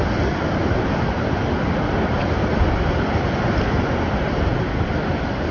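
Steady wash of sea surf breaking on shoreline rocks, with a low, uneven rumble of wind on the microphone.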